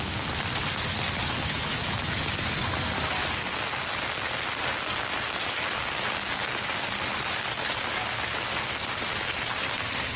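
Steady rain falling: an even hiss with the patter of many individual drops.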